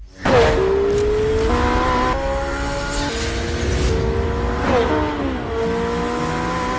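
McLaren W1's four-litre V8 hybrid powertrain running hard at speed, cutting in suddenly about half a second in. The engine note climbs steadily and changes pitch abruptly several times as the gears change, with a sharp dip about five seconds in.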